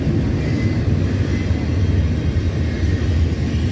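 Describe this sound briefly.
Double-stack intermodal freight train's container well cars rolling past at a steady pace: a continuous low rumble of steel wheels on the rails with a hiss above it that swells and fades.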